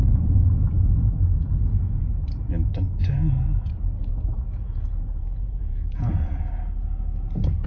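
Steady low rumble of engine and road noise heard inside a Mopar minivan's cabin while it drives at low speed.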